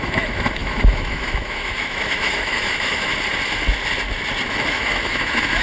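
Water rushing and splashing along a 470 sailing dinghy's hull as it drives through waves in spray, with wind noise on the microphone. A single thump about a second in.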